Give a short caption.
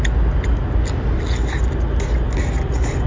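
Close-up eating sounds from a man eating a sea snail.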